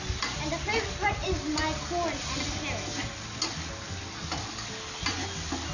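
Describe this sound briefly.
Fried rice stir-frying in a steel wok: a steady sizzle with a metal spatula scraping and tossing the rice.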